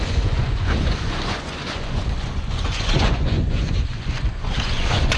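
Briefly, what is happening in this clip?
Wind buffeting the microphone, with repeated crinkling and flapping of an inflatable kitesurfing kite's fabric canopy as it is flipped over.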